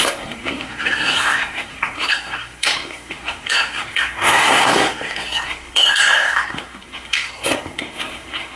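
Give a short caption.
Metal spoon repeatedly clinking and scraping against a ceramic soup bowl while soup is spooned up, some strikes leaving a brief ring.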